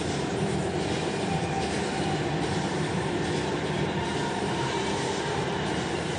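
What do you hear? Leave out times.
Steady, unbroken murmur of a large stadium crowd.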